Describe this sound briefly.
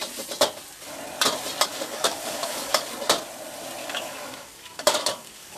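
Metal ladle clanking and scraping against a wok as fried rice is stir-fried over a gas flame, with frying sizzle beneath. The strikes come irregularly, about a dozen.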